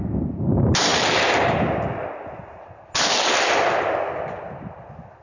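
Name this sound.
rifle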